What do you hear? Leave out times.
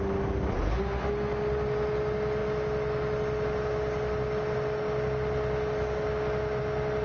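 Bucket truck's Cummins ISC diesel engine running steadily to power the boom's hydraulics as the Hi-Ranger boom lifts the bucket.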